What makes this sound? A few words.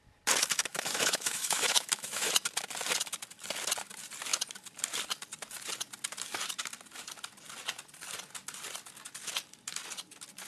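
snowshoe footsteps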